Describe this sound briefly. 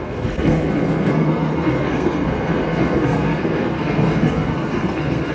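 Heritage electric trolley car running along the track, heard from inside the car: steady rumble of the steel wheels with clacking over rail joints.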